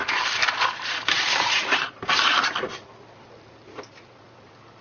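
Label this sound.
sandpaper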